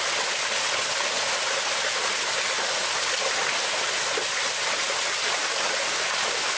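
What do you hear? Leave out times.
Steady rush of a small waterfall pouring into a rocky pool, with the water splashing as a person bathes in it.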